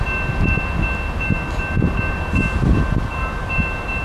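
Railroad grade-crossing warning bell ringing in rapid, evenly repeated strokes, with gusts of wind buffeting the microphone.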